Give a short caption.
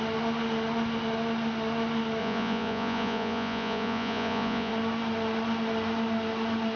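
Apiesse Rotopress 2C silage bagger running steadily while chopped maize is tipped into its hopper, with the engines driving it running: an even, unchanging machine hum with a strong low tone over a steady rushing noise.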